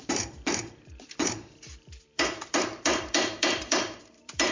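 Hammer blows on the steering knuckle and tie rod end, metal on metal, trying to knock the seized tie rod end stud out of the knuckle. The strikes come about three a second with a short pause around one and a half seconds in, and each leaves a faint metallic ring.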